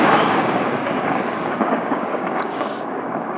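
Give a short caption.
Consumer 5-inch reloadable canister firework shells being fired.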